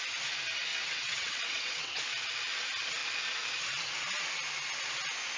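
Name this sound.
angle grinder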